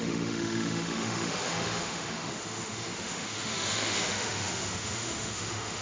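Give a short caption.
Motorcycles and cars passing one after another on a city street, each engine swelling and fading as it goes by, over a steady traffic noise.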